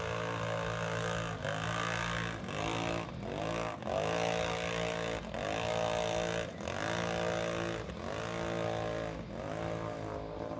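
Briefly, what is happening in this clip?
ATV engine revving hard under load in deep mud.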